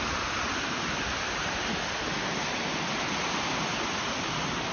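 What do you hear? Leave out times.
Waves breaking in surf, with wind buffeting the microphone.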